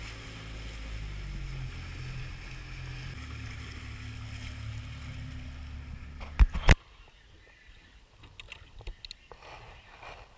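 Outboard motor running with the boat underway, a steady low hum over the rush of water and wind. About six and a half seconds in come two loud sharp knocks, then the engine sound cuts off, leaving faint water sounds and small scattered clicks.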